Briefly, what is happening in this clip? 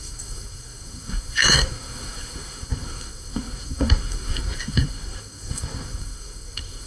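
Metal knife and fork clinking and scraping on a ceramic plate while cutting through a custard pudding tart: a handful of sharp clinks.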